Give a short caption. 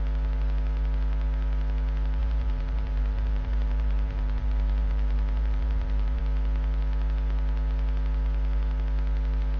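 Steady electrical mains hum, a low buzz with a ladder of higher overtones over a faint hiss, with no change and no other sounds.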